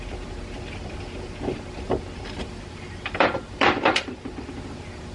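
Small parts clicking and clacking against a work surface as a chainsaw carburetor is taken apart. Two soft knocks come about one and a half seconds in, then a quick run of four or five sharp clacks about three and a half seconds in.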